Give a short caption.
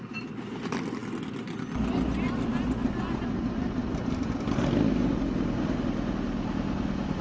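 Albatross runabout's Coventry Climax engine with twin Weber carburettors running, heard over several cuts.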